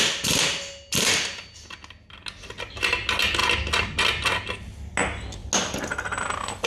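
Impact wrench (rattle gun) firing in four short bursts to undo the nut on a scooter clutch and torque-driver assembly, followed by light metallic clinks and handling as the socket and loosened nut are taken off.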